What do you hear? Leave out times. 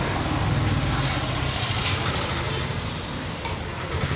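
Street traffic noise with an engine running close by.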